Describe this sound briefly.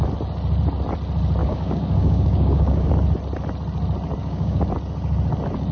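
Wind buffeting the microphone of a moving vehicle.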